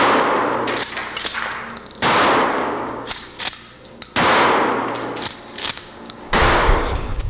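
Shotgun blasts fired at upright pianos in a recording studio. Three shots come about two seconds apart, each followed by a long fading ring. A louder burst with a heavy low end follows near the end.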